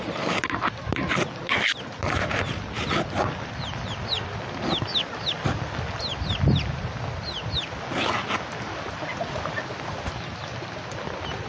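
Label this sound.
chicken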